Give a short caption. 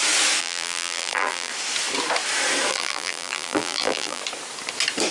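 Hard plastic action figure and toy vehicle being handled.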